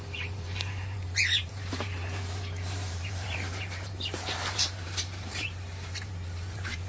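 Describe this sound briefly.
A ferret rummaging among cardboard boxes.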